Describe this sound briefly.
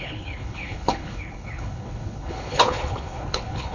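A steel ladle clinks and knocks against a blackened iron wok and a steel plate as chicken curry is served, several sharp metallic hits with a brief ring.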